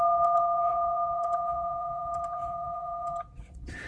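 DTMF telephone tone for the digit 1: two steady pitches sounding together, about 700 Hz and 1200 Hz, slowly fading and then cutting off about three and a half seconds in.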